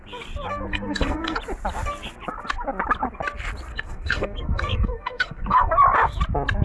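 A flock of chickens and helmeted guineafowl clucking and calling while they peck at food, with many short pecking taps; one louder call comes about five and a half seconds in.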